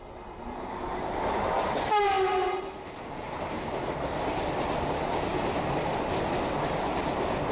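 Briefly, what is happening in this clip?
Vande Bharat Express electric multiple unit running through a station at speed.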